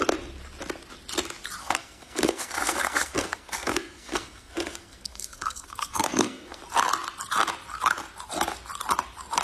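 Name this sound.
ice chewing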